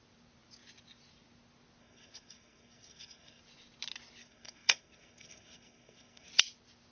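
Cold Steel SR1 Lite lockback (Tri-Ad lock) folding knife being worked by hand: faint handling rustles, then two sharp clicks about a second and a half apart as the blade snaps shut and locks open again.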